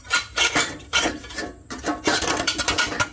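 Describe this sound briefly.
Rusty pressed-steel parts of a 1959 Tonka dragline toy being handled and pried apart: irregular metal clanks, knocks and scraping.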